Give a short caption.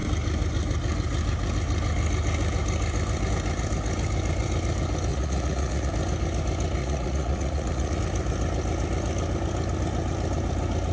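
Vought F4U-7 Corsair's Pratt & Whitney R-2800 18-cylinder radial engine and propeller running at low taxi power with a rapid, even beat.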